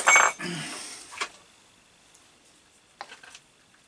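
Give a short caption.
Clatter of objects being handled and set down on a workbench.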